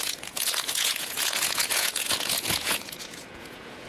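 Trading-card pack wrapper crinkling and rustling as it is handled and pulled open, a dense crackle for about three seconds that then dies away.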